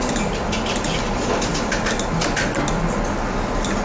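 Scattered light clicks of a computer mouse and keyboard at irregular spacing, over a low steady hum.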